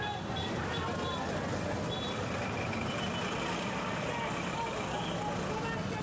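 Engines of an auto-rickshaw, motorcycles and a truck passing close on a busy road, over the shouting of a protest crowd. A few short high beeps sound in the first half.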